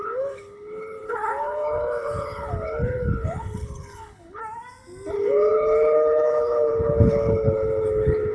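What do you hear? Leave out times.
Arctic wolves howling in chorus: several long howls at different pitches overlap, some sliding up and down.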